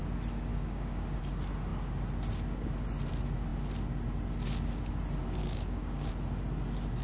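Steady high-pitched chirring of night insects, with brief scratchy bursts at irregular intervals.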